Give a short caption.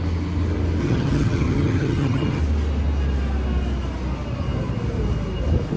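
Street traffic.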